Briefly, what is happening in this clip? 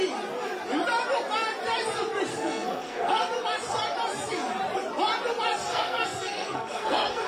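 A congregation praying aloud all at once: many overlapping voices merging into a steady, loud babble with no single voice standing out.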